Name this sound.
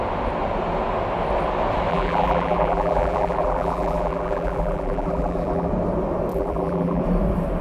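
subway train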